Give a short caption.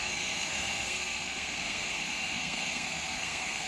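Airbus A330-300 jet airliner's engines running at high power as it departs, with a loud engine noise and a high fan whine that rises and falls in pitch.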